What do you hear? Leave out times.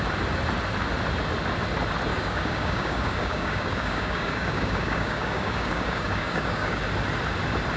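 Steady rushing and bubbling of water churned by air rising from a floating fine-bubble diffused aeration grid.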